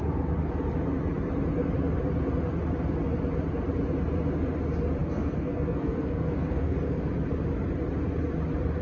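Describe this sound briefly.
Airbus A321 airliner cabin noise in cruise flight: a steady low drone of engines and rushing air, unchanging throughout.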